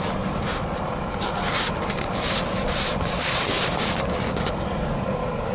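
Rubbing and scraping noise from a handheld phone's microphone being handled, in irregular short brushes, over a steady low rumble.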